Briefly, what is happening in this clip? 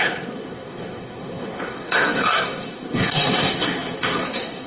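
Cake knife tapping and scraping against a plate while cutting a slice of layered honey cake.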